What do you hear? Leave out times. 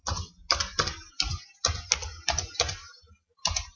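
Computer keyboard being typed on in quick runs of keystrokes, broken by short pauses.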